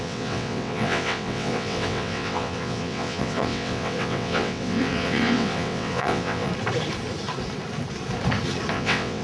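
Background noise of an audience settling in a large hall: faint murmur of voices and shuffling, with two sharp knocks, about three and a half and six seconds in.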